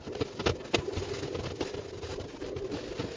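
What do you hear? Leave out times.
Dishes, glasses and plastic items clinking and knocking on a granite kitchen counter during washing-up.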